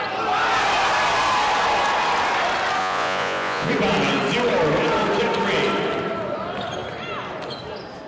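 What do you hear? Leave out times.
Game sound of a basketball bouncing on a hardwood gym floor, with voices echoing around the hall.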